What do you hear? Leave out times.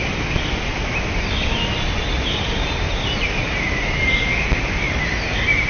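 Small forest songbirds singing and chirping, with short phrases and trills repeating throughout, over a steady low rumble of wind.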